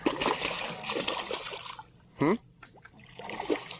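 A hooked snook thrashing and splashing at the water's surface beside a small boat. About halfway through comes a short, loud rising squeak.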